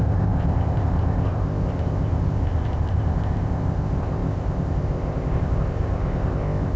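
Diesel locomotives heading an aggregate train, heard from a distance as a steady low engine drone.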